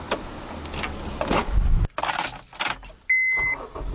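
Car key working the driver-door lock, with clicks, key jangling and the clunk of the door opening. Near the end the car's warning chime gives one steady high beep.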